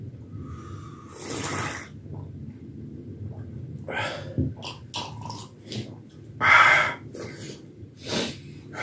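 Close-up eating and drinking sounds: heavy breaths and sniffs in short bursts, a few sharp clicks as glasses are set down on the table, and papad being bitten near the end.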